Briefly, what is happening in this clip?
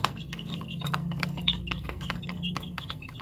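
A flock of chicks peeping and cheeping almost without pause, over many short taps and clicks as they peck at the ground.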